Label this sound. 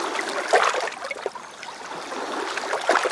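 river water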